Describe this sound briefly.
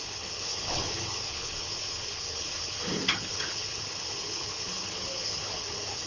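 Steady high sizzling hiss of ginger-garlic and green chili paste frying in a pan.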